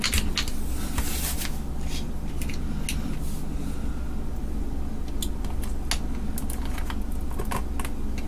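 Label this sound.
handling chips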